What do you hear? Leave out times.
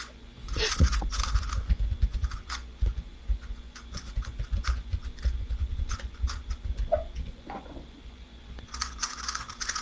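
Plastic 3x3 speed cubes being turned by hand.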